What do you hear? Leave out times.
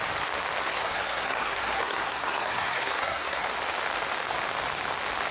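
Heavy rain falling steadily.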